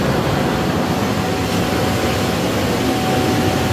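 Inflatable paint booth's electric blower running steadily, a rushing of air with a faint steady whine, as it fills the booth with air.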